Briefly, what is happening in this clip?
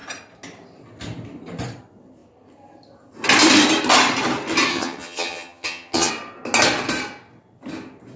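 Stainless steel pots, pans and lids clattering and clinking against each other and the dishwasher's wire racks as they are loaded in, in irregular bursts with brief pauses.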